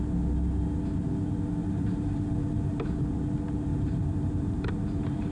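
Steady electrical hum with a constant low tone and rumbling background noise, with a couple of short sharp clicks, one about two and a half seconds in and another about four and a half seconds in.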